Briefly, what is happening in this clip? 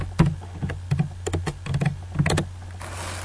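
A run of quick clicks and taps as a helium balloon is handled.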